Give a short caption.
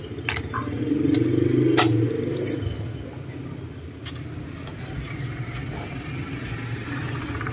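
Sharp metal clicks and scrapes of a socket wrench and pipe extension being worked on a scooter's rear axle nut.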